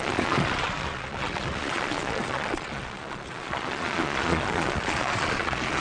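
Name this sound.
wind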